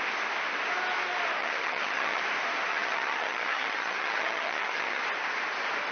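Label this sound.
audience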